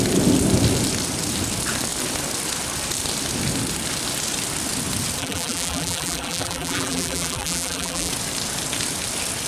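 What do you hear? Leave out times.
Thunderstorm: steady rain hissing, with rolls of thunder.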